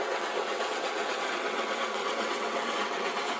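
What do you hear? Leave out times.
Steam locomotive approaching with its train.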